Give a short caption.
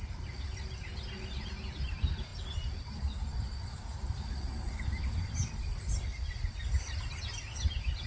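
Gusting wind rumbling on the microphone.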